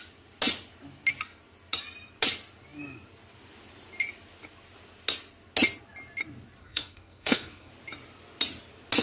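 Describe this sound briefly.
Hammer blows on the steel crankshaft gear of a Kipor 186 diesel, knocking the stripped gear off the shaft.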